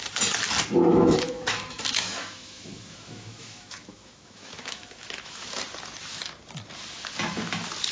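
Baking paper crinkling and a metal baking tray and oven rack clattering as pizzas are moved in and out of the oven. A brief, loud pitched cry comes about a second in.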